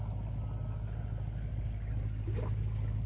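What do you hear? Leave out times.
A small engine running steadily with an even, unchanging low drone.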